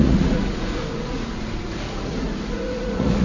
abends in der musikschule, gang durch das gebäude begleitet von verschiedenen musikalischen etitüden und schritten und dem knarzen des flurbodens
project: :resonanzen - neanderland soundmap nrw: social ambiences/ listen to the people - in & outdoor nearfield recordings
musikschule, 19 April, 10:45